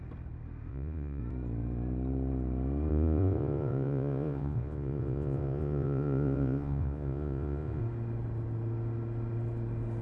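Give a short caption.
Suzuki GSR750 inline-four motorcycle engine through a Fuel aftermarket exhaust with the dB-killer fitted.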